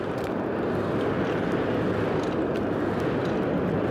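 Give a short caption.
Hand-crank forge blower forcing air up through a coal fire.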